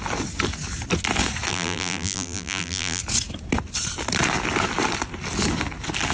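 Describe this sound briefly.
Reformed gym chalk blocks crumbling and breaking between fingers: irregular dry crunches and soft powdery crackles.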